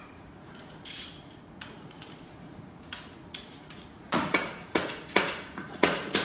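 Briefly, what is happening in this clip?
Ratchet wrench clicking and metal tools clinking as bolts are undone on a BMW 2.0-litre diesel engine on an engine stand.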